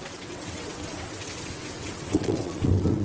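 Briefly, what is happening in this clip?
Steady heavy rain falling.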